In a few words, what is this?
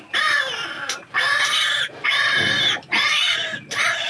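piglet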